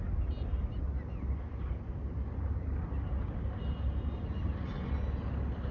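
Wind buffeting the microphone outdoors, a steady, uneven low rumble, with a few faint high chirps above it.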